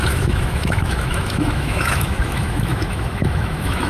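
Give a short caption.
Wind buffeting the microphone over water lapping, with a few light knocks.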